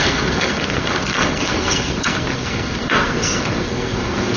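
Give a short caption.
Handling noises as a banksia pod is fitted and tightened into the chuck of a small wood lathe: irregular clicks, knocks and rustling scrapes of the fibrous pod against the metal chuck.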